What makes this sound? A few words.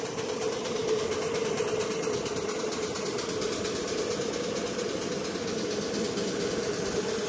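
steam engine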